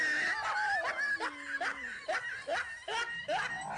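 Laughter: a run of short, high-pitched, rising bursts, about two or three a second.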